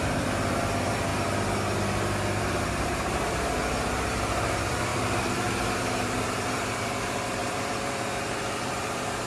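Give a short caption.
A riverboat's inboard diesel engine running steadily, heard loud and close inside the engine room.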